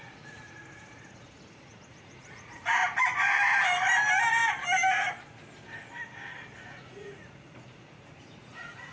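A rooster crowing once: a single loud call of about two and a half seconds, starting about two and a half seconds in.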